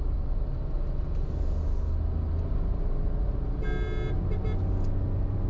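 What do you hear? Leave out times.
Tata Altroz iTurbo's 1.2-litre turbocharged three-cylinder petrol engine under hard acceleration in third gear, its revs climbing steadily as the car pulls from about 50 km/h toward 120 km/h, heard from inside the cabin.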